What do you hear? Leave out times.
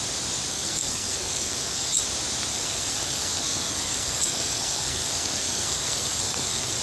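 Steady high hiss of the woods.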